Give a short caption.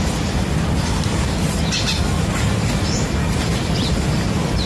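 Birds chirping in the background, about five short high chirps spread out over a steady low rumble of outdoor noise.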